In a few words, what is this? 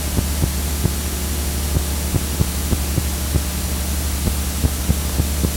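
electrical hum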